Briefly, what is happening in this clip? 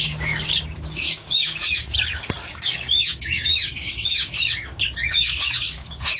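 Budgerigars chattering.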